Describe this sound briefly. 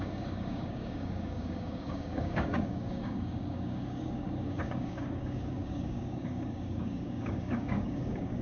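Heavy diesel machinery running steadily: a Hyundai crawler excavator working beside an Isuzu dump truck. Sharp metallic clanks break through now and then.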